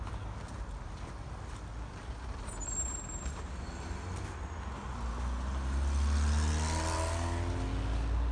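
A large motor vehicle passes close by on the road. Its engine grows louder through the first half and is loudest about two-thirds of the way in, over a steady low rumble.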